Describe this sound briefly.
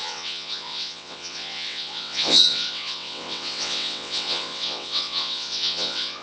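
Mixed flock of aviary finches, European goldfinches and zebra finches among them, chirping and calling over one another in a constant busy chatter of short, gliding notes.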